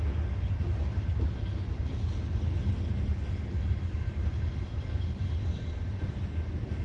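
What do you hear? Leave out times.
CSX coal train's cars rolling past close by: a steady, heavy rumble of steel wheels on rail with a faint steady high whine over it.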